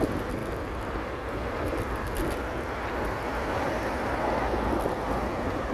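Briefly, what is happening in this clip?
Steady wind rushing over the microphone of a camera carried on a moving bicycle.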